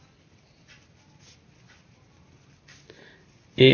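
Pen writing on paper: faint, short strokes of the nib as words and symbols are written. A voice begins just before the end.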